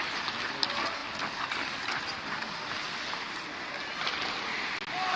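Ice hockey rink sounds: skate blades scraping and hissing on the ice, with a few sharp clacks of sticks and puck, echoing in a large near-empty arena. Near the end the scraping gets louder and a voice calls out.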